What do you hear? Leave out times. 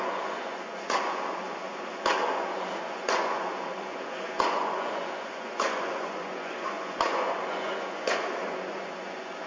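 Tennis ball being hit with a racket in a rally.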